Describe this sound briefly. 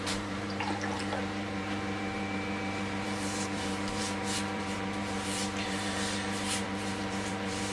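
A bristle brush working wet sizey white, a rabbit skin glue and chalk size, onto a bare wooden picture frame.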